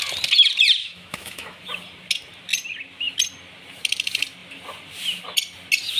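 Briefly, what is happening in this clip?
A mix of caged parrots, ringneck parakeets, budgerigars and lovebirds, chirping and squawking in many short, quick calls, with scattered sharp clicks among them.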